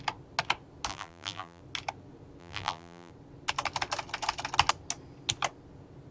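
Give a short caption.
Computer keyboard being typed on: single key clicks at an irregular pace as a passphrase is entered and re-entered.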